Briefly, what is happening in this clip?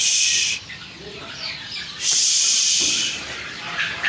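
A flock of young chickens clucking and chirping in a poultry shed.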